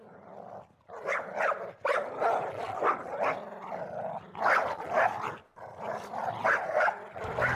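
An animal's vocal sounds: a run of short, rough bursts with brief pauses between them.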